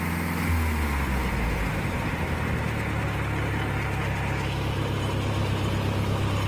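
Wisconsin W4-1770 air-cooled four-cylinder gasoline engine running steadily. About half a second in its speed changes, and it settles into an even run again.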